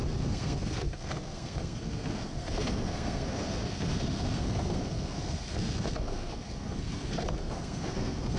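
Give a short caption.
Wind buffeting an action camera's microphone, with water rushing and spraying off a catamaran's hulls at speed.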